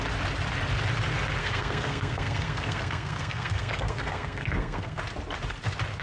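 A Volvo 240 sedan pulling away, its engine rumbling low under tyres crackling over a gritty driveway. The sound fades near the end as the car drives off.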